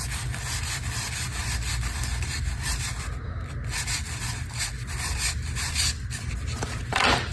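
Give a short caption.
1987 Donruss baseball cards, thin cardboard, rubbing and sliding against one another as a stack is shuffled through by hand.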